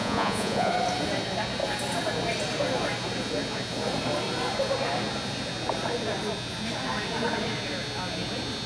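Ambience of a large indoor arena: faint, indistinct talking over a steady high hum from the hall, with one short knock about six seconds in.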